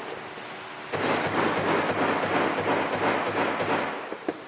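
A hammer driving a steel spring pin into a valve stem set on a steel bench block: a dense run of quick small taps, then one sharper tap near the end.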